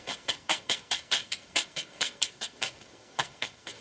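Oil-paint brush dabbing and tapping against a stretched canvas in quick, scratchy strokes, about six a second, with a brief pause shortly before the end.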